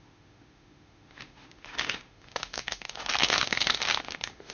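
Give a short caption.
Foil-lined plastic wrapper of a candy stamp crinkling and rustling as it is torn open and peeled back from the candy. It comes in two long spells and ends with a sharp click.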